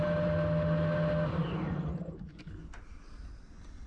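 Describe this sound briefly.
Metal lathe running steadily while facing a cast-iron handwheel in a four-jaw chuck.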